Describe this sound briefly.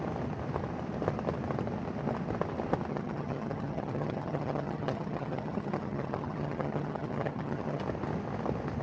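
Heavy rain falling steadily on the tent, heard from inside: a dense, even patter with now and then a louder drop.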